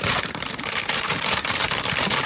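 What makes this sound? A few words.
scraping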